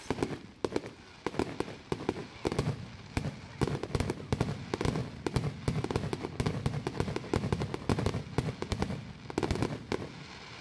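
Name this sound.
fireworks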